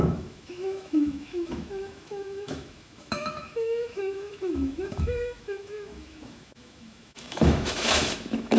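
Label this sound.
humming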